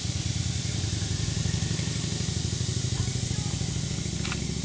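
A motor vehicle's engine running steadily, a low rumble with no change in level.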